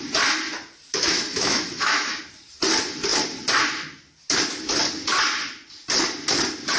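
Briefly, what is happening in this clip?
A group drumming with sticks on plastic buckets, bins and pots, playing a repeated figure of three strikes and a short pause, in unison.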